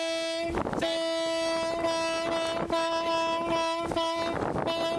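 A horn sounding one long steady note, held down for several seconds, with a few brief breaks.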